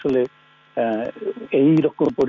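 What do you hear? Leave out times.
A man's speech coming over a narrow-band remote video link, with a steady electrical hum running underneath it.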